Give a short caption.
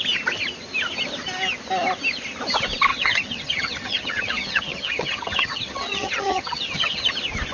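A flock of young chickens and ducklings peeping continuously, a dense chatter of many short, high, falling calls, with a few lower calls now and then as they crowd the feed basin.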